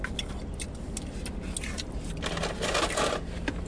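Close-up eating sounds: small clicks and scrapes of a fork in a styrofoam container and chewing, over a steady low car-cabin hum, with one short louder throaty mouth noise about three seconds in.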